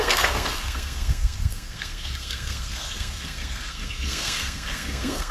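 A fishing reel being wound in while a hooked bass is played on a bent rod, under a steady low rumble of wind on the microphone, with a few faint brief scraping sounds near the start and near the end.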